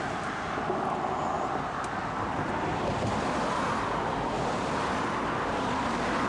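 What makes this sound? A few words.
road traffic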